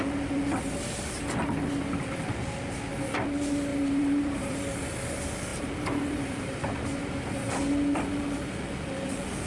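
Kobelco hydraulic excavator running while it swings and moves its boom and bucket: a steady engine noise with a low hum that swells and fades several times as the hydraulics take load. Scattered sharp metallic clanks are heard throughout.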